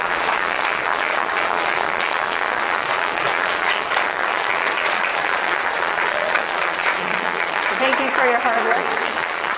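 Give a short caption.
Audience applauding steadily and at length, with a few voices heard under the clapping.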